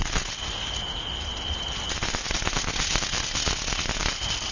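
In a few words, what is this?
insects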